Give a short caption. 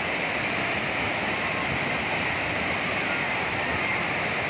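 Tall waterfall pouring into its plunge pool: a steady, even rush of falling water.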